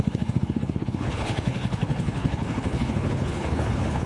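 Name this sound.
engine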